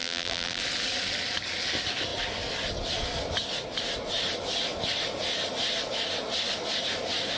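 Fresh wide rice noodles sizzling hard in hot oil in a wok over high heat. From about two and a half seconds in, the sizzle pulses about three times a second as the wok is tossed.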